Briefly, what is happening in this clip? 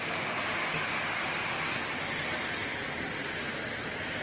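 Steady rushing noise of a running film shrink-wrapping machine, its heat tunnel blowing hot air.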